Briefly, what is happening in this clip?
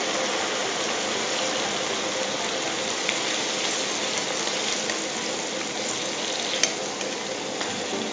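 Hot frying oil sizzling steadily as deep-fried garlic and black pepper chicken is tipped from the frying pan into a metal strainer to drain.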